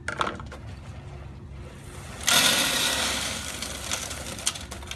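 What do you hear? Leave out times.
Scissors snipping open a plastic bag of terrarium drainage substrate in a run of small clicks.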